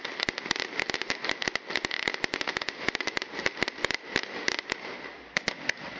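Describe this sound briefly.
Aerial fireworks going off.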